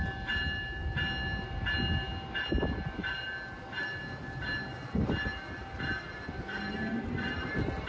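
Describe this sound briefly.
Amtrak Amfleet passenger cars rolling past close by, a steady rumble with heavier wheel thuds a few times.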